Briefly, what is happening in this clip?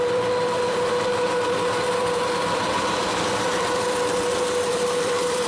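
Machinery of a textured soy protein extrusion line running: a steady, loud mechanical hum with a constant mid-pitched whine from the motors.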